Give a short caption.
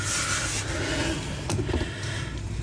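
Clicks and knocks of hands working the switches, reset button and key on a dual-fuel portable generator's control panel, over a steady low hum.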